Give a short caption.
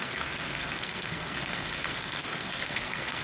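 Steady heavy rain falling on broad-leaved garden plants, a dense hiss speckled with individual drop hits.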